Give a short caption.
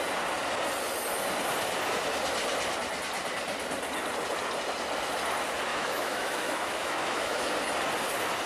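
Amtrak Auto Train's enclosed auto-rack cars passing at speed: a loud, steady rush of steel wheels on rail, with a couple of sharp clicks as the wheels cross rail joints.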